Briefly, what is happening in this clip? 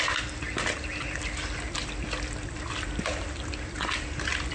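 Raw squid being squeezed and turned by hand in a wet marinade in a plastic bowl: irregular wet squelches and sharp little clicks, with a faint steady hum underneath.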